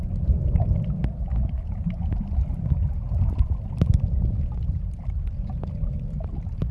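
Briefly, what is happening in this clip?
Underwater sound picked up by a camera submerged over a coral reef: a steady low rumble of water movement, with scattered sharp clicks and crackles.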